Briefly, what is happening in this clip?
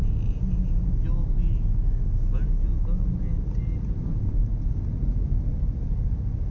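Steady low rumble of road and engine noise inside a moving car's cabin, with voices heard now and then over it.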